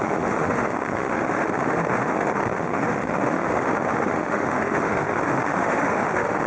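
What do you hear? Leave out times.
Steady drone of a helicopter's engine and rotors, an even rushing noise that holds at one level throughout.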